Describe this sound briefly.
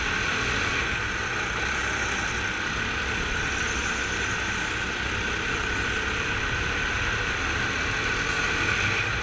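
Racing go-kart running at speed through the corners of an indoor track, heard from the kart: a steady, continuous drive noise with no sharp changes.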